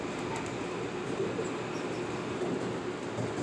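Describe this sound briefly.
Metro-North M8 electric multiple-unit railcar running at speed, heard from inside the car.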